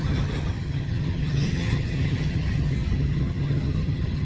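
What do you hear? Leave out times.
CSX freight train cars rolling past: a steady low rumble of wheels on the rails with clickety-clack over the rail joints.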